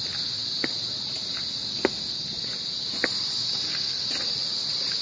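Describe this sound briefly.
A steady, high-pitched insect chorus.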